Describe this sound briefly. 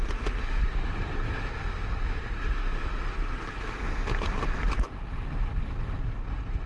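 Strong wind rushing over a skydiver's action-camera microphone, a dense steady roar.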